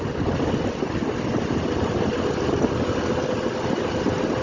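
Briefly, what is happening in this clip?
Motorcycle engine running while riding, over steady road noise; the engine note rises and falls as the speed changes.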